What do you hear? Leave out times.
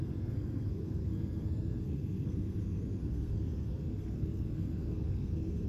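Steady cabin noise inside a Boeing 767-400 on approach with its flaps extended: a deep, even rumble of engines and rushing air, with a faint steady hum under it.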